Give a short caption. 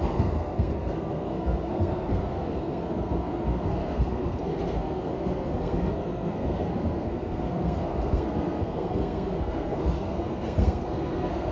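New York City subway R62A car running along the track: a steady rumble of steel wheels on rail, with a few short knocks from the wheels and rail joints.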